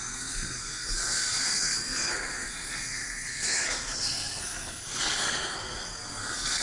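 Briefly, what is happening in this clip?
Dental rinse.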